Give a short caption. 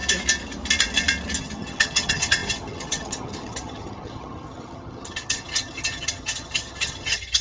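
Dry seeds rattling and pattering in a round metal sieve as it is shaken and rubbed by hand, sifting them onto paper.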